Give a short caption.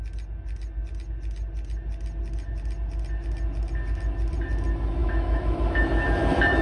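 Canadian Pacific SD70ACU diesel-electric locomotive approaching and passing at the head of a container train.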